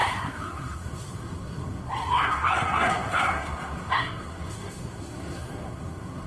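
West Highland White Terrier puppy barking: one loud, sharp bark just after the start, then a quick run of about five short, high-pitched yips around the middle.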